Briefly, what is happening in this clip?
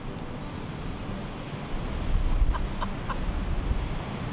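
Steady rushing noise of surf, with a low rumble of wind on the microphone.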